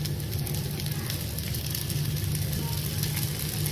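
Rava dosa frying on a hot pan, sizzling steadily with fine crackles from oil just spooned over the batter.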